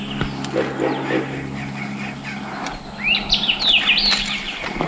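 A bird calling: a quick run of rising chirps about three seconds in, over a steady low hum.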